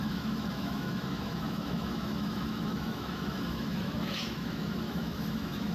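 Gas-fired glassblowing furnace burners and blower running steadily, a constant low rumble, with a short high hiss about four seconds in.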